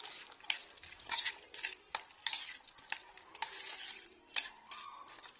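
A spoon stirring a thick mayonnaise and chopped-vegetable mix in a stainless steel bowl: repeated irregular scrapes against the bowl, with a few sharp clinks of the spoon on the steel.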